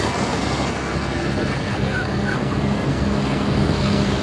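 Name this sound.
tractor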